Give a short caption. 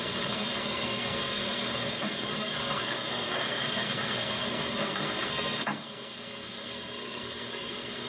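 Drill press running steadily with a 3/16-inch reamer in an aluminium casting, a constant hum with a high whine over it. The level dips slightly a few times.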